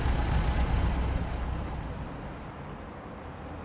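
Road traffic: a low vehicle rumble over a steady hiss, loudest in the first second and a half, then easing to a quieter, steady city-traffic background.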